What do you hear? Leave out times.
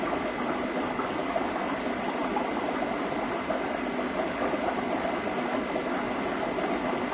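Aquarium water circulation.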